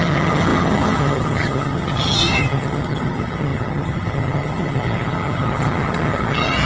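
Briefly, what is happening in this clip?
Domestic cat meowing loudly and repeatedly.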